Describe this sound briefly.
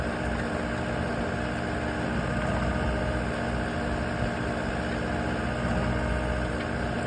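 Loader engine running steadily while it turns the drum of a Flip Screen S-45 rotary screening bucket, sifting dry soil.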